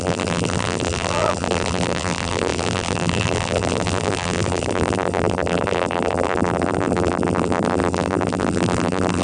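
Road traffic noise from motorcycles and auto-rickshaws, with wind rushing on the microphone of a moving phone camera; it grows louder about five and a half seconds in.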